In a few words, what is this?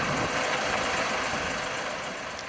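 truck engine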